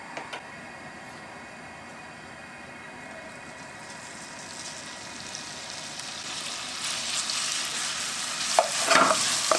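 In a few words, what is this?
frying pan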